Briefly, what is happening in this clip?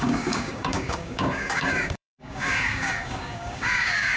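Crows cawing repeatedly.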